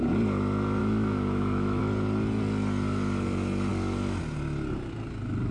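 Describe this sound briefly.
Honda 400EX-type sport quad's single-cylinder four-stroke engine running at steady revs.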